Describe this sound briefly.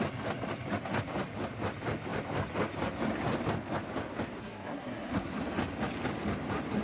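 Jaw stone crusher running, with a steady, dense clatter and crunching of rock being broken between its jaws.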